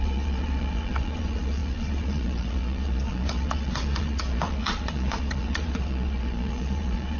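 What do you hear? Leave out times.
Hands patting a ball of corn masa flat between the palms.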